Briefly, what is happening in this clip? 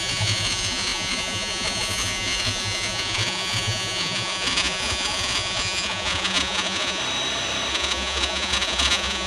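Table saw running at speed with a steady high whine as a thin strip of wood is ripped through the blade.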